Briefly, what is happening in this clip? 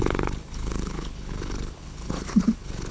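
Domestic cat purring steadily, its purr pulsing in an even rhythm while it is scratched.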